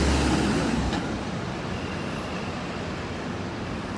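A motor vehicle passing close by, its low engine rumble fading about half a second in, leaving steady street traffic noise.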